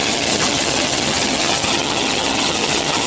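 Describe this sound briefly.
Waterfall pouring onto rock: a steady, unbroken rush of falling water.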